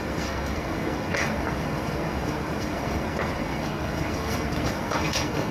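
A small dog moving around inside a plastic-lined dog food bag: scattered sharp crinkles and clicks, about five of them, with the loudest near the middle and a pair close together near the end, over a steady low room hum.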